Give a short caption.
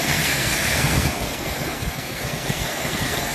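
Steady rushing noise of wind on the microphone and moving water.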